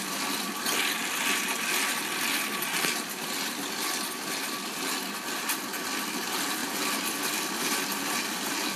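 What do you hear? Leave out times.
Exercise bike being pedalled, its wheel driving a homemade permanent magnet alternator made from a ceiling fan: a steady mechanical whirring with fine rapid ticking.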